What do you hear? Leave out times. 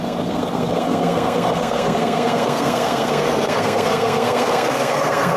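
Vitamix blender motor running, blending chilies, garlic, lemon juice and olive oil into a sauce.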